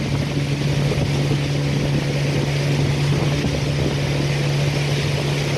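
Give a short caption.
Motorboat engine running steadily at cruising speed, a constant drone, with the rush of water and wind.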